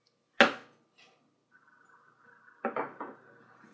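Handling noise from an axe and rawhide lace being worked on a workbench: one sharp knock about half a second in, then a few softer clicks and taps near the end.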